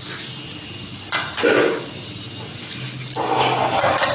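Rava-coated pomfret shallow-frying in oil on a tawa, a steady sizzle throughout. A few sharp clicks against the pan come about one and a half seconds in, and scraping sounds set in for the last second or so.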